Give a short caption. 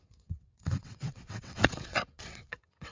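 Camp cookware being handled: knocks and clinks of a sheet-metal box oven and metal pots, a spoon stirring in a metal pot, and sliced onions and mushrooms scraped from a wooden cutting board into a pan. A series of short separate knocks, clinks and scrapes with brief quiet gaps between them.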